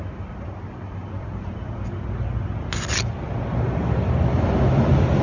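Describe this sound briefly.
Street traffic.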